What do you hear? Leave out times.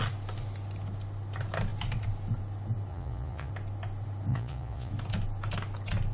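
Computer keyboard keys tapped now and then: scattered, irregular clicks over a steady low hum.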